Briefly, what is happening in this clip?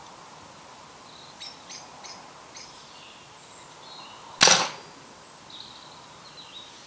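Air rifle shots at rats.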